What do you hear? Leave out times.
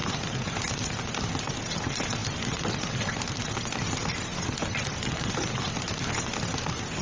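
Steady soft rain mixed with a fireplace fire crackling, with many small pops and ticks throughout.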